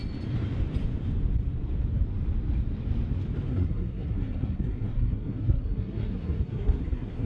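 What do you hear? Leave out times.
Double-stack container freight train rolling steadily past, its railcars rumbling and the wheels clacking over the rail joints, with a few sharper clacks now and then.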